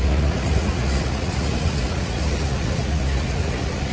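Autorack freight cars rolling past on the rails, a steady low rolling noise from the wheels and cars.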